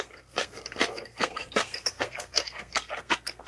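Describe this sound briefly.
A person slurping soupy instant ramyun noodles (Ottogi Odongtong-myeon, a thick-noodle ramyun).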